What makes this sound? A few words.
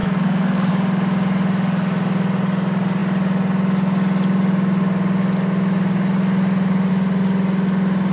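boat engine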